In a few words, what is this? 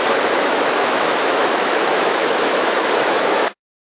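river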